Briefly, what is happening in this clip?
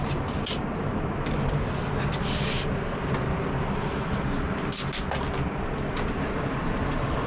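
Dry sticks being handled and laid over a fire bed of ash: scattered light clicks and knocks of wood on wood and stone, with a few sharper knocks now and then.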